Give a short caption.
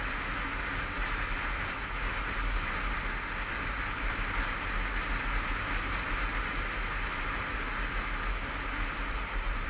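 Steady rush of wind and road noise from a motorcycle cruising at speed, heard from a helmet-mounted camera, with the Honda CBF500's parallel-twin engine running steadily underneath.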